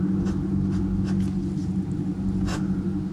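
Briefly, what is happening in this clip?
Ballpoint pen scratching on paper in short, faint strokes as small leaves are drawn, over a steady low hum.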